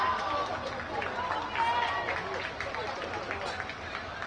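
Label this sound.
cheering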